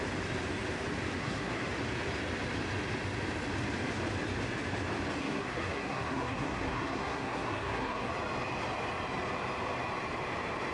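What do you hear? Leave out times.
Florida East Coast freight cars rolling past close by: a steady rumble and clatter of steel wheels on the rails that goes on without a break.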